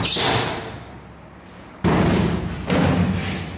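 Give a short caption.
Cardboard box and foam packing being pulled off a new electric water heater: scraping and rustling of cardboard.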